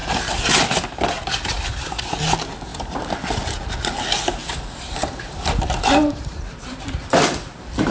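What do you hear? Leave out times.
A cardboard trading-card box being torn open by hand and its foil-wrapped packs pulled out. Irregular scraping and rubbing of cardboard and foil is broken by short sharp clicks and knocks.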